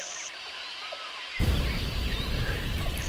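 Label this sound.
outdoor ambience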